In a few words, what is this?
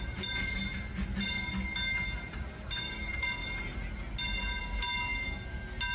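locomotive bell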